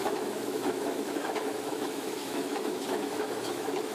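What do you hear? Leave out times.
Bottle unscrambler with its conveyor and feed screw running: a steady mechanical hiss with many small clicks of bottles knocking along the line.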